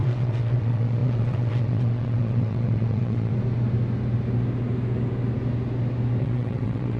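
Steady low mechanical hum of the RV's climate-control equipment running, with a few faint clicks over it.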